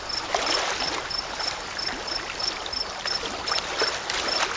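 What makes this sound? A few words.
water lapping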